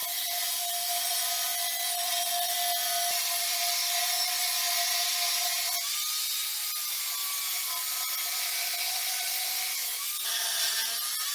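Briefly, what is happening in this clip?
Large angle grinder cutting through 15 mm thick steel plate, a loud, steady high-pitched grinding. It stops and starts again a few times.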